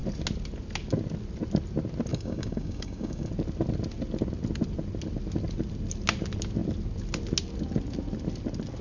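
Irregular crackling and popping over a low, steady rumble, with a few sharper pops near the end.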